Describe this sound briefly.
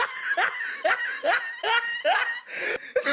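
A person laughing hard.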